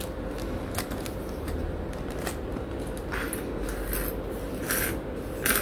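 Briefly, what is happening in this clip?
Small plastic model-kit parts clicking and tapping as they are handled, fitted together and set down on a cutting mat, with a light crinkle of a plastic parts bag. The clicks are scattered and irregular.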